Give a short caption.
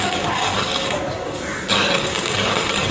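Stick (arc) welding.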